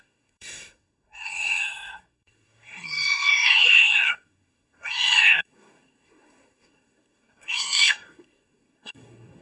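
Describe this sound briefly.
A deaf white long-haired cat meowing loudly over and over in excitement.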